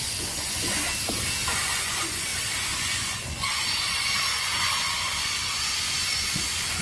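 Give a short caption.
Covered hopper cars of a long freight train rolling past close by: the steady rumble and hiss of steel wheels on rail, with a few sharp clicks over the rail joints.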